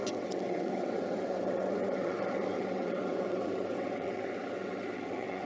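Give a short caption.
A North American B-25 Mitchell's two Wright R-2600 radial piston engines drone steadily as the bomber comes straight in on approach with gear down. A broad rushing noise lies over the engine note.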